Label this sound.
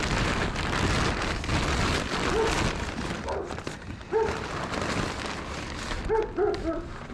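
plastic sheeting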